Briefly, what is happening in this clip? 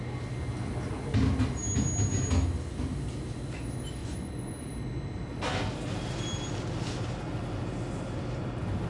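Steady low hum of bakery machinery.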